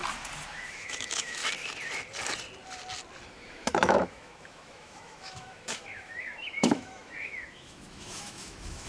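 Watermelon being cut and handled on a wooden table: a loud heavy chop about halfway through and a sharper knock a few seconds later, among smaller knocks, with birds chirping in the background.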